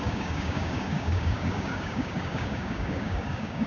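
Freight train of empty auto rack cars rolling past: a steady low rumble of wheels on rail.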